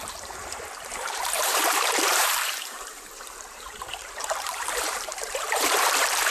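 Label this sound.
sea waves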